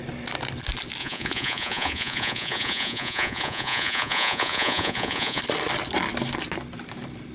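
Foil wrapper of an Upper Deck hockey card pack crinkling and tearing as it is opened by hand: a dense crackle from about half a second in that stops about a second before the end.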